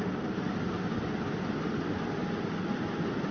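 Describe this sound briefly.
Steady background rumble with hiss, unchanging throughout; no speech.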